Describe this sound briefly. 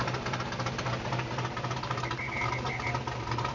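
Trophy truck's race engine idling loudly and steadily.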